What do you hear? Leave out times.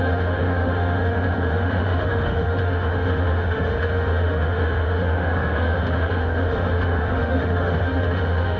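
Onboard sound of an Ultra4 off-road race car driving fast on a dirt track: the engine runs at a steady, constant low drone, with a steady rushing noise over it.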